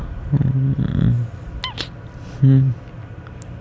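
A man's low, sleepy hums, two of them: a longer one about half a second in and a short louder one near three seconds in, with a brief high squeak and a click between them.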